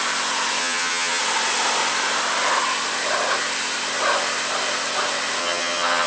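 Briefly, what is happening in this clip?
Pressure washer jet hissing steadily as it sprays a car's rear panels.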